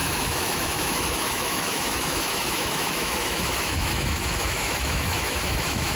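Creek water of a small waterfall rushing over rock, a steady hiss. Gusts of wind on the microphone add low rumbles, strongest about three and a half to five seconds in.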